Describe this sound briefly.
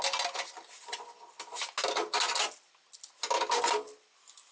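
Aluminium sheet panel being worked into place in a car chassis, with irregular metallic clinks and rattles from the sheet and from small metal fasteners handled in the hand. There are short quiet pauses between the clusters.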